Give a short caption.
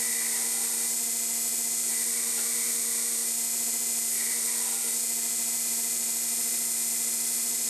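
Belt grinder running steadily while a steel knife blank, cut from a truck leaf spring, is ground against the abrasive belt: a steady hum under a high grinding hiss.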